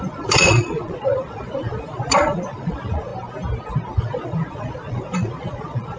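Two sharp clinks of glass, about two seconds apart, the first ringing briefly, then a faint tick a few seconds later: a small object knocking against a glass bowl.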